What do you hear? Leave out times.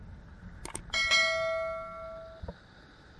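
Two sharp clicks.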